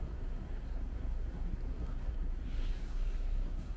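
Wind buffeting the microphone of a moving bicycle as a steady low rumble, over a background of city street noise. A brief hiss comes about three seconds in.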